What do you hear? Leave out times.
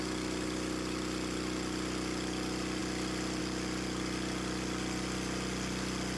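Timber Harvester bandsaw mill's engine running at one steady, even speed, with a steady hiss over its hum.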